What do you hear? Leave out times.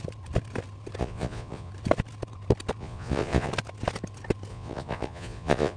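Rapid, irregular knocking and tapping of hand tools at work in building demolition, over a steady low hum.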